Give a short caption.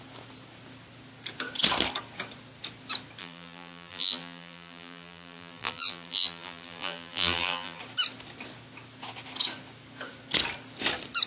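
Small caged finches, orange-cheeked waxbills and a society finch, giving short, high chirps at irregular intervals, with brief clicks and rustles from hopping and wing flutters in the cage.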